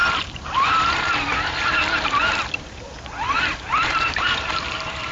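Radio-controlled scale crawler truck's motor and gears whining in bursts, the pitch rising about half a second in and again near three and a half seconds in, then holding, while its tyres churn through deep muddy water.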